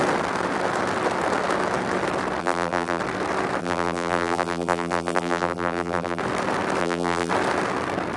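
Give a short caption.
Open-cockpit microlight aircraft in flight: steady engine and propeller drone under heavy wind rush on the microphone.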